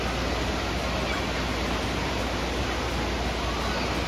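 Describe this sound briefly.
Indoor wave pool water rushing and breaking without pause, with faint children's voices.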